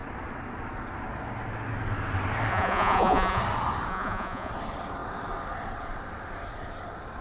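A motor vehicle passing on the bridge roadway: its tyre and engine noise swells, peaks sharply a little over two and a half seconds in, then fades away, over steady traffic noise.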